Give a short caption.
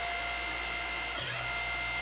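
Hydraulic pump unit of a home-built tractor splitting stand running with a steady whine, its pitch sagging briefly a few times as the valve levers are worked.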